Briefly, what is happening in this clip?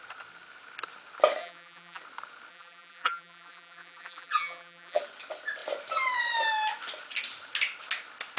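Young puppies whimpering.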